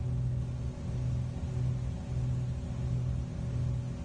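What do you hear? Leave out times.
Twin piston engines and propellers of a Piper PA-31 Navajo droning steadily in cruise flight, heard inside the cockpit.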